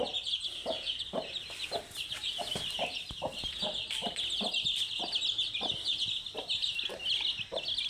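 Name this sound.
chicken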